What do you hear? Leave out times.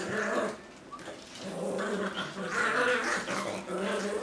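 Dogs growling during rough play.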